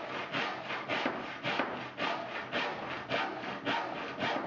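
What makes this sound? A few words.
hand saw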